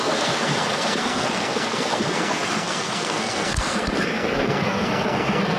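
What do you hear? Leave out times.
Shallow creek water rushing over cobbles, a steady wash.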